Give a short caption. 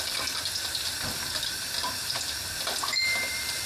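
Battered chicken lollipops deep-frying in hot oil: a steady crackling sizzle as pieces are lowered into the pan, with a few soft knocks.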